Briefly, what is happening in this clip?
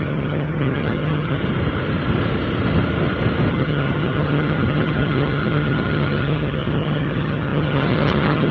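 Motorcycle riding along a paved road at a steady speed: engine running with wind rushing over the microphone and tyre noise.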